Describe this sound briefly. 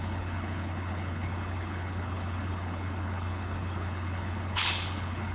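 Tri-Rail commuter train standing at the platform with its diesel locomotive running: a steady low hum throughout.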